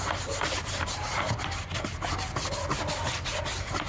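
Toothbrush bristles scrubbing a wet, soapy plastic door panel, a scratchy rubbing in quick, irregular back-and-forth strokes.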